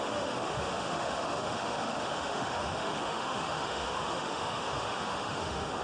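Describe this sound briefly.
Steady rushing of water from a waterfall and mountain stream, an even noise with no breaks.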